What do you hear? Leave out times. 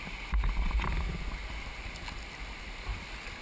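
Kayak paddle strokes on calm, flat river water: soft splashes and water moving around the hull.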